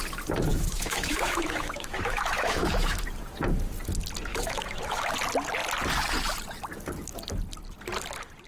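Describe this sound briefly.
Water splashing and lapping around a wooden canoe on a lake, irregular and surging, with a few sharper knocks.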